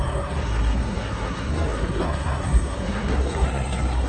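Cars passing slowly close by on a city street, a steady low engine and tyre rumble, with faint chatter from a crowd behind.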